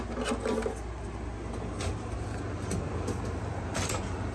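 Steady low hum, with a few light clicks of hand tools being handled in a toolbox drawer near the start and one sharper knock about four seconds in.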